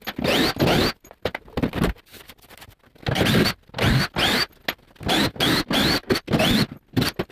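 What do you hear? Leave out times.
Cordless drill driver backing screws out of a wooden shipping crate, its motor whirring in many short bursts that each rise in pitch, with scraping and knocks of wood in between.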